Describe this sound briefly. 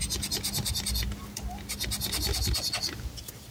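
A soft plastic condiment bottle squeezed over and over as a static grass applicator.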